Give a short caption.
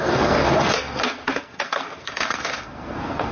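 Skateboard wheels rolling on a concrete sidewalk, with repeated sharp clacks and slaps of the wooden deck hitting the pavement as tricks are tried and the board shoots away.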